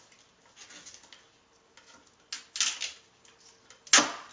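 Duct tape pulled off the roll and wound around a lamp pole, with two loud, short rips about two and a half and four seconds in, and faint rustling of the tape and its handling before them.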